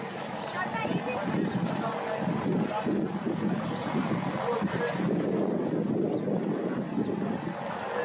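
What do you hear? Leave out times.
Indistinct voices of people talking some way off, no words made out.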